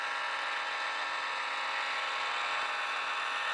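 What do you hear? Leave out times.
Sound-equipped model Clinchfield F-unit diesel locomotive running, its diesel engine sound playing steadily from the model's speaker, getting louder as it approaches. Over it the horn sounds two long blasts, a short one and a final long one, the grade-crossing signal.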